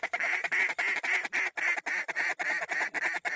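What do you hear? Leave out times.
Mallard duck call blown hard and close in long runs of fast quacks and chuckles. The runs break off abruptly into short pauses a few times.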